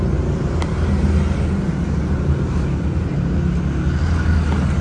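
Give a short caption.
Street traffic noise: vehicles running and passing as a steady low rumble that swells and fades several times, with faint voices in the background and a couple of sharp clicks.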